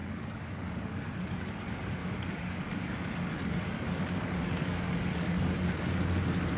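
HO-scale model passenger train, led by EMD F-unit locomotives, running along the track with a steady rumble of wheels on rail and a faint motor hum. It grows steadily louder as the train approaches.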